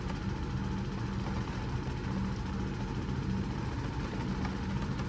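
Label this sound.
wind and rain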